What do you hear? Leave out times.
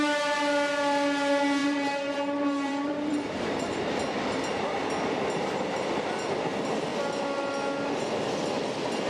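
Freight train hauled by MLW diesel locomotives passing close by at speed.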